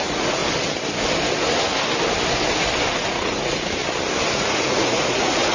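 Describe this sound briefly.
Car and motorcycle engines running hard as they circle the vertical wall of a well-of-death ride, a loud continuous din of several engines together.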